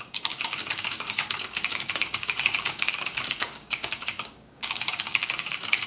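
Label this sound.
keyboard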